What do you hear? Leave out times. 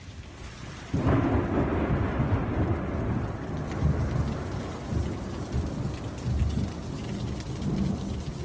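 Steady rain falling.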